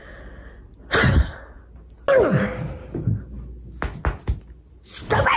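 A woman's wordless angry vocal outbursts: a sharp breath about a second in, then a loud cry that falls in pitch, followed by two short clicks.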